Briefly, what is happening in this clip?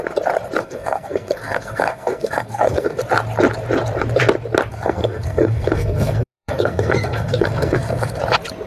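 Close-up chewing and crunching of soaked clay-pot pieces: a quick run of crisp crunches and wet mouth clicks.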